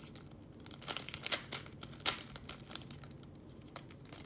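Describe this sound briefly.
Plastic 3x3 speed cube being turned fast by hand.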